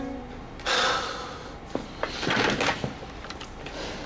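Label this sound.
sigh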